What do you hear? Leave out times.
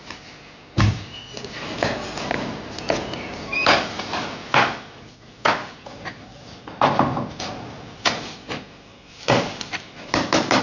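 Kitchen knife slicing a red chili on a plastic cutting board.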